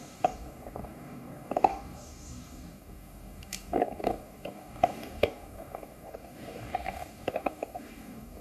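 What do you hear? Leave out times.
Pit bull chewing on a spiky rubber ball toy: irregular short squeaks and clicks of the rubber under its teeth, coming in quick clusters.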